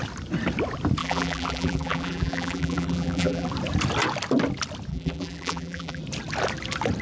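A hooked yellow perch splashing and thrashing at the surface beside a small boat as it is reeled in and netted: a string of short, sharp splashes and knocks.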